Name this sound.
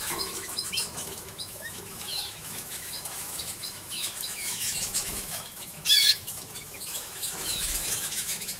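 canary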